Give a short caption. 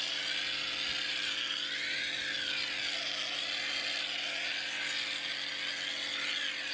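Kärcher K4 Compact electric pressure washer running steadily, with the hiss of a snow foam lance spraying foam onto a car.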